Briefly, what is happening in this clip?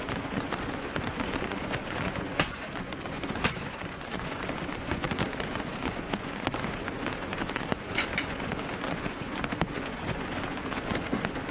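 Steady rain falling, with scattered knocks and clatter.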